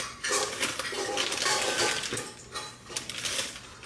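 Wire whisk beating batter in a glass bowl: rapid, irregular clinks and scrapes of metal against glass.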